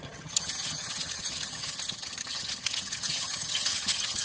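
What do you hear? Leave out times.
Hot oil and sauce sizzling and bubbling in a wok as soy sauce, sweet soy sauce and oyster sauce cook in leftover garlic-and-ginger frying oil.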